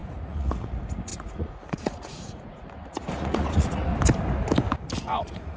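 Tennis rally on a hard court: a ball struck by rackets and bouncing, heard as a handful of sharp pocks spaced about half a second to a second apart, over wind noise on the microphone.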